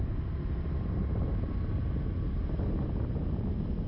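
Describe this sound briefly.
Heavy truck's diesel engine running steadily, a low, even rumble.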